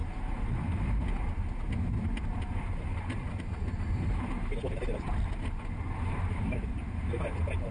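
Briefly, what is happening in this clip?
Double-decker bus and surrounding car traffic moving slowly, heard from the bus's upper deck: an uneven low rumble of engines and tyres that rises and falls in loudness.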